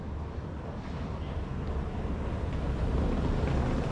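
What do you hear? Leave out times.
A car driving up from behind on a cobblestone street.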